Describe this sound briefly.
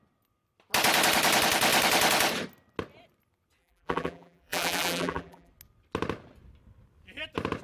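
Select-fire 7.62×39 AKM rifle fired on full auto: a short burst.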